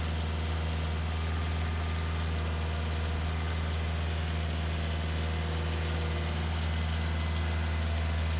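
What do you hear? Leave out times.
A tractor engine idling with a steady low drone.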